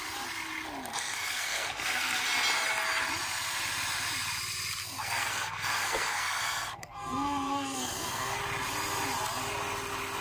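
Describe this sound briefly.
Electric gear motors of a Huina remote-control excavator whining as the boom, arm and bucket move, the pitch rising and falling with each movement and stopping briefly between moves.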